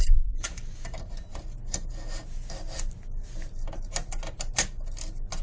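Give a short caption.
Light clicks and taps of an aluminium rifle handguard knocking against the barrel and gas block as it is slid on by hand.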